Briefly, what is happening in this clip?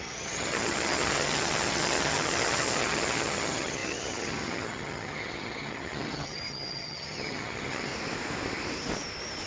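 Air rushing past a Multiplex Heron RC glider and its onboard camera in flight, with a high whine.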